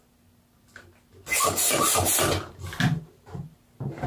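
Latex balloons rubbing against each other as they are handled and twisted together. There is a loud, irregular stretch of rubbing about one and a half seconds in that lasts about a second, then two shorter rubs near the end.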